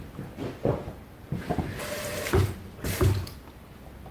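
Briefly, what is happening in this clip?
Rock specimens being handled, turned over in the hands and set down: a series of irregular soft knocks and scrapes.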